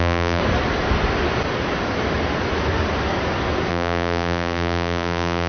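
Steady rush of flowing water inside a limestone cave, easing slightly about one and a half seconds in.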